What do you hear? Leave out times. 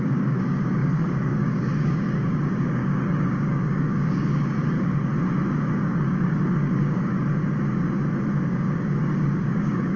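Steady, unchanging low machine hum and rush of rooftop ventilation equipment beside the nest box.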